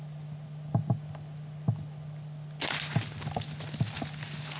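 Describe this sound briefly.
Scattered soft knocks and taps from a handheld camcorder being handled, over a steady low hum.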